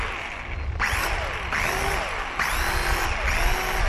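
The two small electric motors and propellers of a Tuffoam micro P-38 Lightning RC plane are run up in short bursts, about four times. Each burst is a high whirring whine that rises as the props spin up and falls as they slow.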